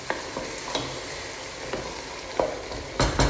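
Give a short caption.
Tomato stew with gizzard and fish sizzling in a pot while a wooden spoon stirs it, with a steady frying hiss.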